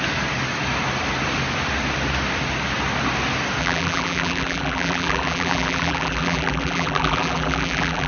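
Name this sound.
rowing machine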